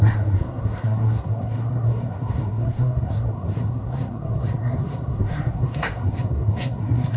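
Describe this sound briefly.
Kitchen knife lightly scoring a cleaned squid body on a plastic cutting board.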